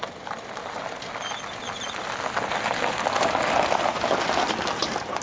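Pickup truck driving past over gravel, its tyres crunching on the stones with a dense crackle, getting louder to a peak about three and a half seconds in and then fading.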